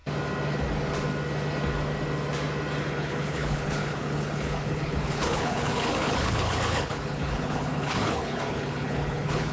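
Brown Tree Cutter heavy-duty rotary cutter, with four blades spun off the tractor's PTO, running behind the tractor engine as a steady hum. From about halfway through, the protruding blades strike the tree dozens of times a second, adding a loud, rough chipping rattle as the wood is chewed away.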